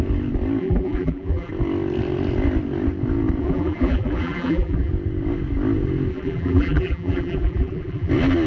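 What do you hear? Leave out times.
Sport ATV engine being raced, its pitch rising and falling as the throttle is worked over rough trail.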